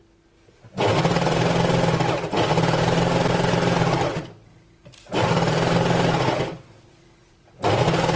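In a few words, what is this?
overlock machine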